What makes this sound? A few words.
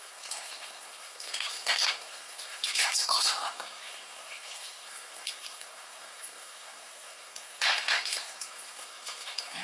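oyster shells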